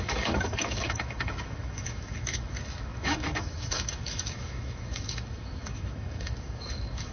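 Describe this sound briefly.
Scattered light clicks, taps and small rattles of plastic electric-fan mounting hardware, foam pads and push-through ties, being fitted by hand against a radiator core, over a steady low rumble.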